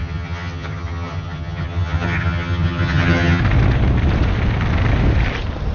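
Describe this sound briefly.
Wind buffeting an action-camera microphone with the rumble of mountain-bike tyres rolling fast over a rough trail.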